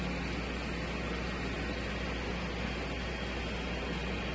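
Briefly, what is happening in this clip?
Walk-behind concrete floor grinder grinding a concrete floor while a 4.0 kW three-phase industrial dust extractor sucks up the dust through a hose: a loud, steady machine roar.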